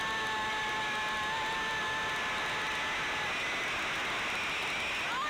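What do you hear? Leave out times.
Onboard a mine-train roller coaster.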